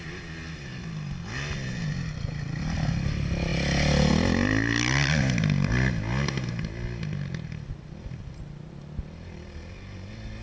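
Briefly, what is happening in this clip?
Dirt bike engines revving on a motocross track.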